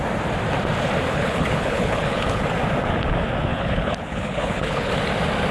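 Small waterfall pouring into a rock pool: a steady rush of falling and splashing water.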